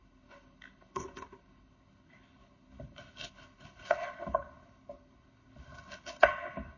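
Kitchen knife slicing an apple on a wooden cutting board: the blade knocks on the board several times, with scraping between, and the sharpest knock comes near the end.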